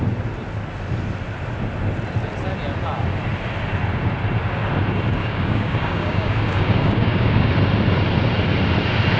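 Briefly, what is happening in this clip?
A Boeing 747-400ER's four General Electric CF6-80C2 turbofans at takeoff power through the takeoff roll.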